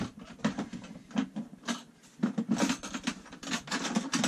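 Nature's Head composting toilet's plastic bowl and lid being handled and fitted: a run of irregular knocks, clicks and rattles.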